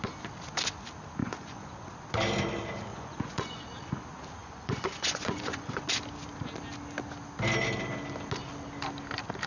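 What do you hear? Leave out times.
A basketball bouncing on an outdoor hard court during shooting practice: irregular sharp thuds from dribbles, passes and rebounds, spread through the whole stretch.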